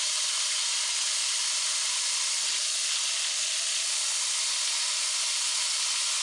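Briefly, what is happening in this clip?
Small lead shot pouring in a steady rushing stream into a plastic soda bottle.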